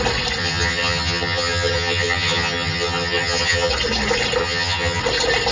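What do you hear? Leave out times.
Steady rush of running water.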